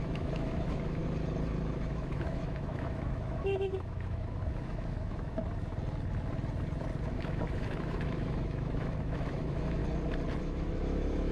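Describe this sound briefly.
Motorcycle engine running steadily on the move.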